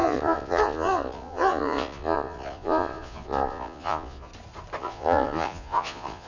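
Turkmen alabays barking repeatedly, about two barks a second at first, then fewer and quieter, with one more loud run of barks a little past halfway.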